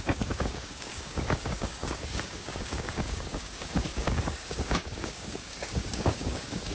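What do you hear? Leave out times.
Heavy rain pelting a car's roof and windscreen in a storm, heard from inside the cabin: a dense patter of many sharp individual hits over a steady low rumble.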